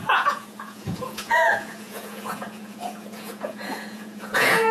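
Short bursts of people's voices, laughing and gasping, three of them with the loudest near the end, over a faint steady hum.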